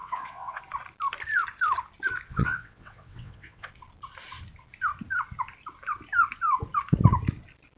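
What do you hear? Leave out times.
Young puppy whimpering: two rapid runs of short, high-pitched, falling squeaks, with a few dull thumps.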